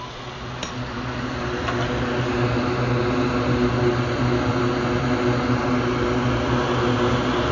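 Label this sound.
hot air station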